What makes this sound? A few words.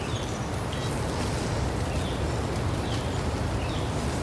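bird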